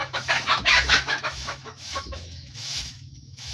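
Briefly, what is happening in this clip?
Short bundled-grass broom sweeping a dirt floor, brushing debris into a plastic dustpan: a run of quick scratchy strokes.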